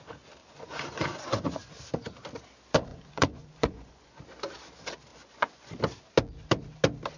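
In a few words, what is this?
trim panel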